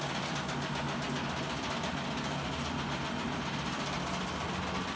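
A3 DTF film printer and its powder shaker running together: a steady mechanical noise with a constant low hum underneath.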